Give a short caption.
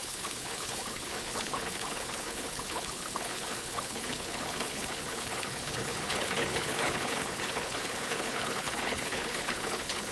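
Steady heavy rain falling on a surface, a dense continuous patter, with low rumbles of thunder rising and fading in places.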